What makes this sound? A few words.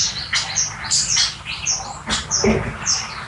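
animal calls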